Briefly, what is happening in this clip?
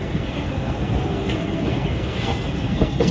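Running noise of a train heard from on board: steel wheels rattling and clicking irregularly over rail joints and points, with a loud high rushing hiss while goods wagons pass on the next track.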